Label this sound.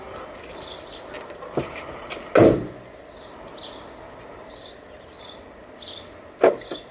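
car door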